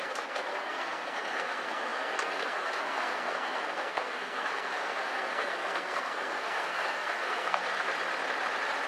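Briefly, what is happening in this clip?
Carriages of a 15-inch gauge miniature railway train running along the track, heard from on board: a steady running noise of wheels on rails.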